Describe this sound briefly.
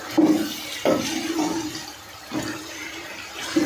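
Wooden spatula stirring diced potatoes and green bell pepper in a non-stick wok, with repeated knocks and scrapes against the pan.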